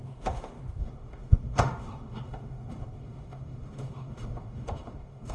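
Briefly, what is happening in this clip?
Hand screwdriver turning screws into a door sensor's plastic mounting brackets: scattered small clicks and scrapes.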